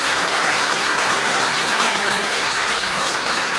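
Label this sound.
applause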